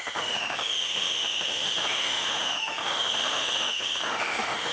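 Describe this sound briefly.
Saturn missile firework batteries, 1480 shots wired together, firing in a continuous volley: one whistling shot after another, each whistle falling slightly in pitch and overlapping the next, over a steady crackle of small pops.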